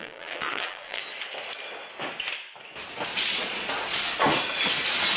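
Scattered knocks and clatter of objects being banged about in a cluttered garage, staged to fake an earthquake. About two and a half seconds in it switches abruptly to a much louder, dense crashing and rattling din.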